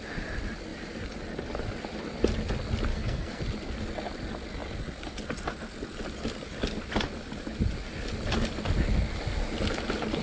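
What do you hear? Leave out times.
XC/trail mountain bike riding down a dry dirt track: tyres rumbling over the ground, the bike rattling and knocking over bumps, and wind on the microphone.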